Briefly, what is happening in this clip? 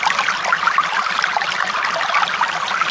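Steady trickling, running water, like a small stream, with a constant fine bubbling and crackle.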